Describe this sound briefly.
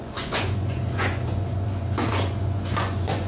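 Tarot cards being drawn from the deck and laid down on a table, a string of short, irregular card flicks and taps.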